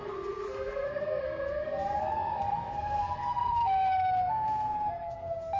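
The eerie, siren-like tone of a viral 'strange sound in the fog' clip, the roar said to come from the fog. It climbs slowly in pitch for about three seconds, then drops in a few steps, and a low rumble comes in near the end.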